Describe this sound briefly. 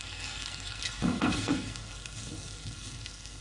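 Marinated beef frying in a ceramic nonstick frying pan: a steady sizzle with sharp clicks of tongs turning the meat.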